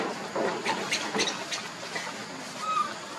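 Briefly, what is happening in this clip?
A baby macaque crying in short, high-pitched squeaks.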